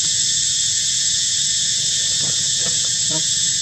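Steady high-pitched drone of insects, with a low steady hum beneath it. Brief snatches of a human voice come in near the end.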